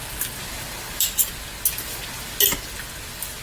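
Metal forks pulling apart tender slow-cooked pork in a slow cooker, with three sharp clinks of the forks against metal or the pot spread through, and soft scraping between.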